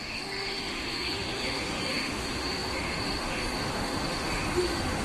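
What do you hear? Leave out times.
Insects trilling steadily in a high-pitched, unbroken drone.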